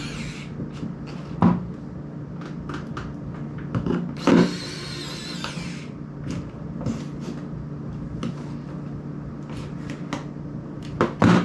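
A pry tool works at the plastic casing of a small Sony Walkman MP3 player. Sharp clicks and snaps come about one and a half seconds in, four seconds in (the loudest) and near the end, with light ticking between them. A hissing scrape lasts over a second right after the loudest snap.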